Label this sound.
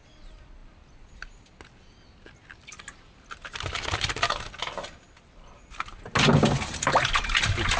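water splash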